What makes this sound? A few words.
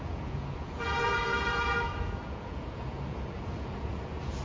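vehicle horn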